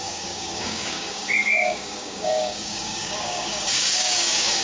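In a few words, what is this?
steam locomotive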